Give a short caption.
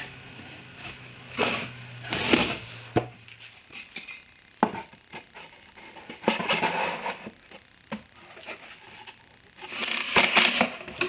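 Pine boards knocked, slid and scraped against each other on a wooden workbench.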